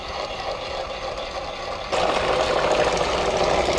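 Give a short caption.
Water churning and lapping around a small homemade river-cleaning boat as its small DC gear motors run the conveyor.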